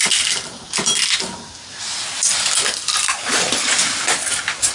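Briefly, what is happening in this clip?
Eating at a table: chopsticks clicking and tapping against ceramic bowls and plates, with chewing noises.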